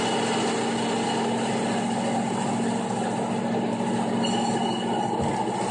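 Meat band saw with a Kleen Kut wet-saw system running as a beef shoulder clod is pushed through the blade: a loud, steady motor hum under constant cutting noise.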